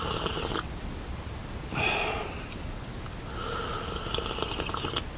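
Someone sipping hot coffee from a bamboo mug: two slurps, one at the start and one about four seconds later, with a short breathy sound between them.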